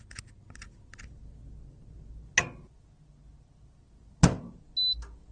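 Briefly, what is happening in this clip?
Plastic eyeshadow palettes being handled.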